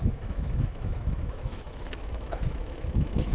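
Bicycle rolling over concrete paving blocks: a low tyre rumble with irregular bumps, heavier near the end, and a few light clicks, with some wind on the microphone.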